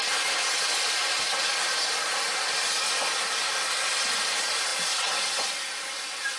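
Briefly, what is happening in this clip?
Steam hissing from GWR 14xx-class 0-4-2T tank engine No. 1450 as it moves away, the hiss slowly fading.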